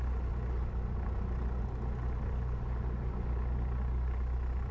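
Cessna 172's piston engine and propeller running steadily at low taxi power, heard from inside the cockpit as an even, low drone.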